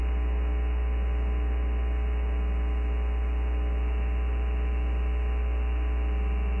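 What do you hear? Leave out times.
Steady electrical mains hum with a faint buzz above it, unchanging throughout, on the otherwise empty soundtrack of an analogue videotape.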